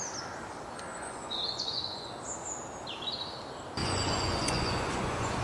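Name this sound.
birds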